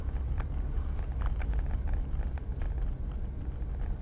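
Steady low rumble of a car driving, with faint scattered clicks.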